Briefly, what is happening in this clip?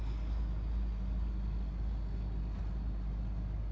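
Cabover dump truck's Detroit 12.7 diesel engine running steadily on the road, with a high whine that rises and falls.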